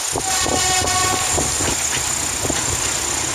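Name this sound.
train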